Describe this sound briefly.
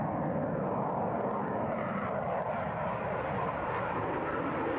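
Dassault delta-wing fighter jet's engines running at display power in a continuous roar.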